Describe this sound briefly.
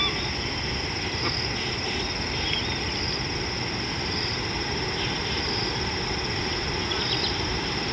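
Outdoor bush ambience.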